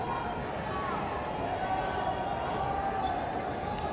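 Steady din of many overlapping voices from a crowd of spectators in a large hall, with some dull thumps underneath.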